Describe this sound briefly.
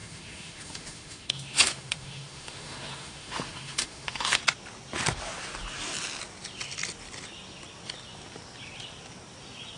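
Outdoor pond-side ambience.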